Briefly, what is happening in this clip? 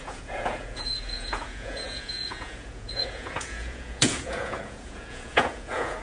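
A man breathing hard after a high-intensity interval workout, blowing out in separate, irregular exhales as he recovers, with a few footsteps on the floor as he walks it off.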